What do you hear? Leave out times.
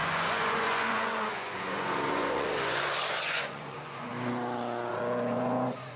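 Track cars and a motorcycle accelerating past through a bend, with engines revving up and dropping through gear changes over tyre and wind noise. The sound cuts abruptly several times from one passing vehicle to the next.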